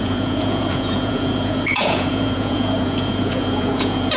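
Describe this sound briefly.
A monkey giving short, high squeaks and chirps in irregular clusters, some sliding up or down in pitch, over a steady electrical hum.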